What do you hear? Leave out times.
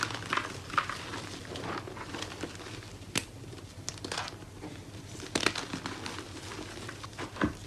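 Homemade gym chalk blocks being squeezed and crumbled by hand into loose chalk powder. The sound is a dense run of dry, irregular crunches and crackles, with sharper snaps here and there as pieces break.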